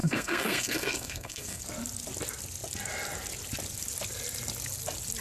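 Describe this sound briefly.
Water splashing and dripping in short, irregular bursts.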